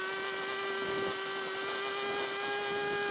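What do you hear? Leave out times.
Two-stroke Husqvarna chainsaw running at high revs while ripping a log lengthwise.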